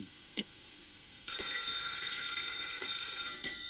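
Telephone bell ringing: one ring of about two seconds, starting about one and a half seconds in and cutting off suddenly.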